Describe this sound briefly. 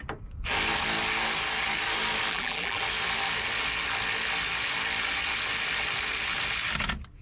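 Cordless electric ratchet driving the brake caliper bolts home.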